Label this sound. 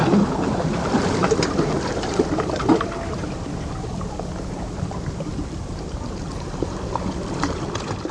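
waves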